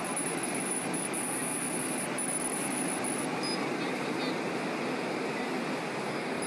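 Steady rushing air noise of a CO2 laser marking machine running while it engraves leather. A thin high whine steps down in pitch about three seconds in.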